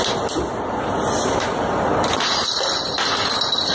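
Several light, sharp taps and knocks of kittens' paws and small plastic balls on a hardwood floor, over a steady hiss.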